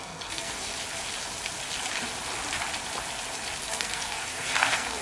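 Steady splashing of a water jet against an African elephant's trunk and the wet concrete floor, louder for a moment about four and a half seconds in.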